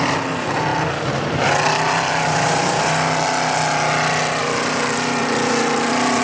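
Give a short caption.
Lifted mud truck's engine revving hard as it drives through a mud pit, its pitch climbing and dropping again and again, over the hiss of tires churning mud and water.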